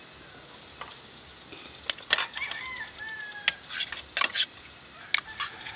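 Knife clicking and scraping against a plate as raw meat is cut into small pieces, several sharp separate clicks. A faint bird call sounds twice, once in the middle and once near the end, over a steady high insect chirring.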